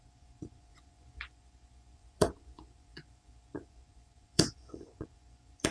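Scattered small clicks and taps of precision hand tools (tweezers and a pry tool) against a smartphone's internals and board connectors. The two sharpest clicks, about two and a half and four and a half seconds in, are connectors being popped off.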